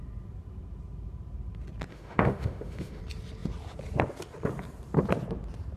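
Paper brochure rustling and crackling as it is handled and turned over, a few short rustles starting about two seconds in.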